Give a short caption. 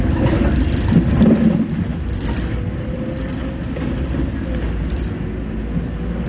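Scania K270UB single-deck bus heard from inside the saloon while it drives along: engine and driveline running with a steady whine over a low rumble, and a few knocks and rattles from the body.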